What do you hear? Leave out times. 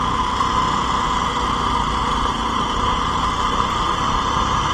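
ATV engine running at a steady, even speed while the quad rides along, with no revving or shifting.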